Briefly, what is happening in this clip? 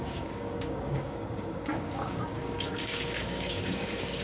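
Steady hum of a moving M7 railcar heard inside its restroom.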